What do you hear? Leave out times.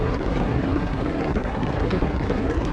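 Harsh noise wall: a loud, dense wall of distorted static that does not change, weighted toward the low end, with no pitch or rhythm.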